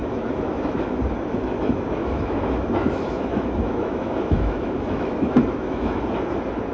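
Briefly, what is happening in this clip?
New York City subway train running at speed: a steady rumble of steel wheels on rail.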